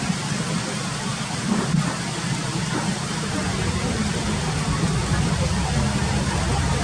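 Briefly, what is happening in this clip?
A steady, even hiss throughout.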